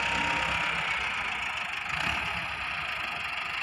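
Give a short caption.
Millat Massey Ferguson 375 tractor's four-cylinder diesel engine running steadily under load as its front blade pushes soil, its note wavering and easing off briefly a few times.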